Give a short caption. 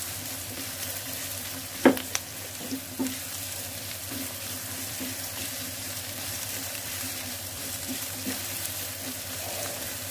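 Chopped onions sizzling in hot oil in a nonstick frying pan as they are stirred with a silicone spatula.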